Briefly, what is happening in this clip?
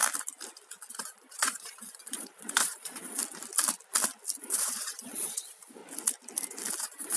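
Plastic mailer bag being cut and pulled open by hand: irregular crinkling and rustling of the plastic, broken by short sharp crackles and snips.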